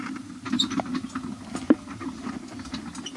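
Light scattered clicks and rustles over a steady low hum, with a few sharper ticks about a half and one and a half seconds in and a short hiss near the end.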